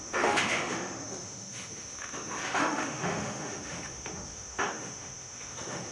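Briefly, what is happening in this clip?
Steady high-pitched insect chirring.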